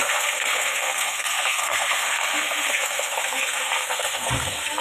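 Raw chicken pieces frying in hot oil in a steel pot: a steady sizzle full of fine crackles and spatters, the start of browning the meat.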